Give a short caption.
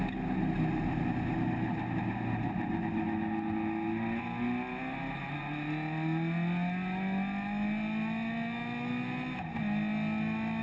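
Onboard sound of a vintage race car's engine running hard, with wind rushing through the open cockpit.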